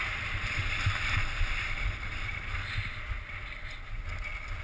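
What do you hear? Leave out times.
Edges scraping and hissing over packed snow on a fast downhill run, with a low rumble of wind on the microphone and irregular low thumps as the slope's bumps are crossed.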